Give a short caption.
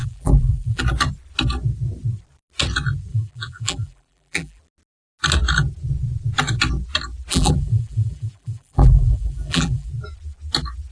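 Typing on a computer keyboard.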